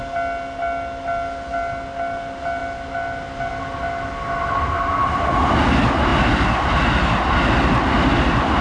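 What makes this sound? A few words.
train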